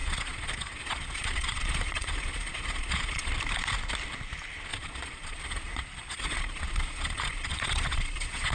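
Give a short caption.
Mountain bike ridden fast down a dirt singletrack, heard from a camera on the rider: wind rush on the microphone and tyre roll on the trail, with frequent sharp clatters and rattles from the bike as it hits bumps.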